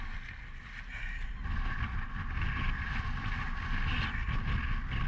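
Wind buffeting the microphone over the rush and slosh of choppy, wind-driven water around a sea kayak. It is steady, growing a little louder about one and a half seconds in.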